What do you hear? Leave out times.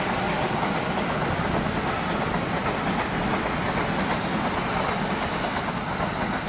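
JR 205 series electric commuter train passing close by at speed.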